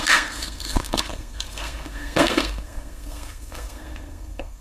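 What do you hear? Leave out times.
Hands handling a plastic cable tie and small parts.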